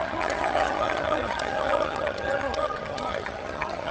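Athletic shoes squeaking on an indoor court floor as players move: many short, overlapping chirps that rise and fall in pitch, with scattered light taps of footfalls.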